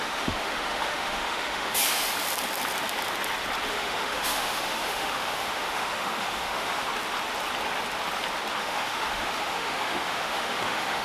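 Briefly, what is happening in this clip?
Spring-fed stream running steadily over rocks.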